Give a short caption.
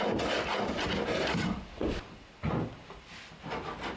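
Claw hammer driving nails into the pine lid of a wooden box.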